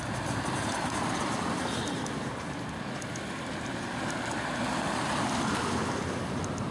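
Street traffic: cars driving past on the road alongside, one passing a little louder about five seconds in.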